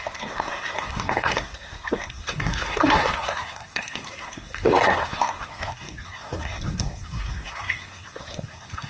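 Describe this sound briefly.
Scattered scrapes and taps as grilled seashells are poked and pried open on rock with a small tool.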